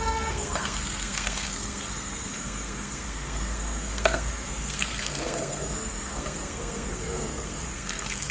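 Beef broth ladled from a wok over a bowl of noodles, the liquid faintly pouring and trickling, with a few sharp clinks of the ladle or chopsticks against the bowl about halfway through.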